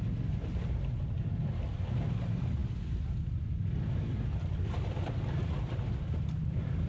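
ATV engine running steadily under load as it crawls through a muddy water hole, its tyres churning mud and water, with wind on the microphone.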